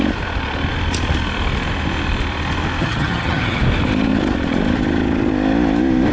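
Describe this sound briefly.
KTM EXC 300 TPI two-stroke enduro motorcycle riding on trail under varying throttle.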